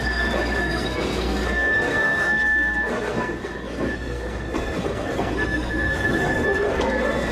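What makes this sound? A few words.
freight train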